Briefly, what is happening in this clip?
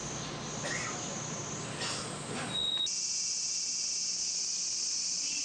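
Kaempfer cicadas (niinii-zemi) buzzing in a steady, high-pitched drone.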